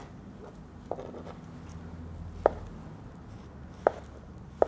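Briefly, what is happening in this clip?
Kitchen knife slicing mortadella into thin julienne strips on a cutting board: about half a dozen sharp, unevenly spaced taps of the blade striking the board.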